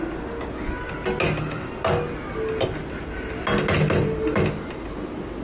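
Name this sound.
spatula on pan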